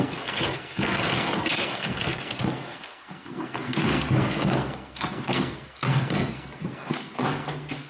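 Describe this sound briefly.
Rummaging through a cardboard box of electrical fittings.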